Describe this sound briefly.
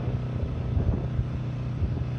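Motorcycle engine running steadily at cruising speed.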